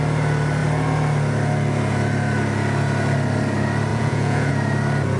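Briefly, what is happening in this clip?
Kawasaki Teryx 800 side-by-side on snow tracks, its V-twin engine running with a steady drone under way. The engine note shifts slightly a couple of times.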